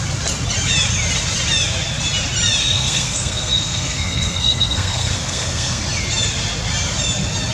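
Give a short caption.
Outdoor ambience.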